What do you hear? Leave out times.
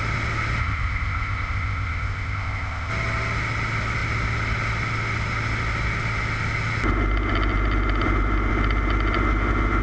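Steady cabin drone of a Cessna 182T's six-cylinder Lycoming IO-540 engine and propeller in flight.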